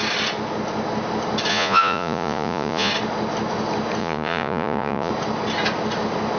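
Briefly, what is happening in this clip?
Diesel locomotive running steadily as it slowly shoves a tank car.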